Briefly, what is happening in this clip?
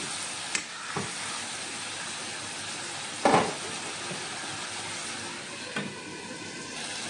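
Broiler chicken pieces sizzling as they fry in a metal kadai while a spatula stirs them, with a few sharp clacks of the spatula against the pan.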